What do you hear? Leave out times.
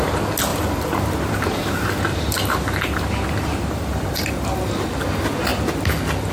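Close-up chewing and mouth sounds of someone eating by hand, with scattered short clicks and smacks, over a steady low hum.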